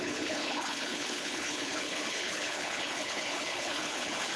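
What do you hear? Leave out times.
Commercial toilet with a chrome flushometer valve, apparently a Kohler Kingston, flushing.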